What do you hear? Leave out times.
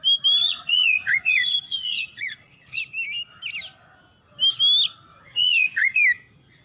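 Oriental magpie-robin singing.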